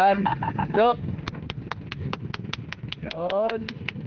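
Small outboard boat engine of an outrigger bangka running, with a rapid, even ticking of about eight beats a second from about one and a half seconds in, over a low steady hum. Short bursts of voice (exclamations or laughter) come at the start and near the end.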